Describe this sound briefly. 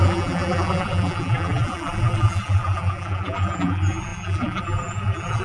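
Diesel engines of a Swaraj 744 tractor and a JCB 3DX backhoe loader running together.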